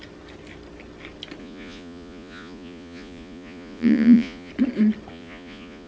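Close-up mouth sounds of someone chewing a breaded fried cheese curd: soft wet clicks and smacks. Two brief voiced hums come about two-thirds of the way in.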